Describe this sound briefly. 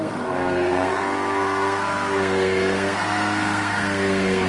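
Triumph TR4 fast-road-tuned inline four-cylinder engine running on an engine dyno. It is blipped a few times early.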